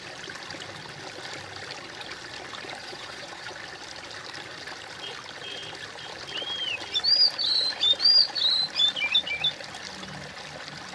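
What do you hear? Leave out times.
Steady trickling of a small stream.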